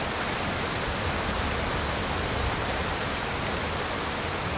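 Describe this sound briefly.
Thunderstorm: rain hissing steadily.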